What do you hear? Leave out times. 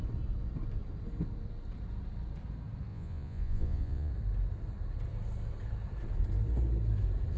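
Low, steady rumble of a car driving slowly, heard from inside its cabin.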